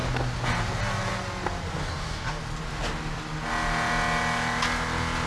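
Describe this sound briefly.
Porsche 944 Spec race car's 2.5-litre four-cylinder engine heard from inside the car, running under load at fairly steady revs. Light rattling clicks.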